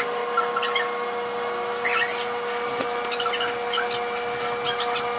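Ballpoint pen scratching on notebook paper in short, irregular strokes as a list is written, over a steady background hum.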